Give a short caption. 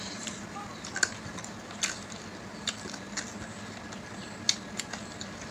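Close-up eating sounds of two people eating chicken and rice with their hands: scattered sharp clicks and smacks of chewing and of fingers working food on ceramic plates, over a low steady hum.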